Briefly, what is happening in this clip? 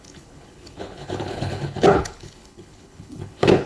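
Chef's knife shaving a block of dark couverture chocolate on a cutting board: rasping scrapes as the blade is drawn down the block, each ending in a sharp knock of the blade on the board.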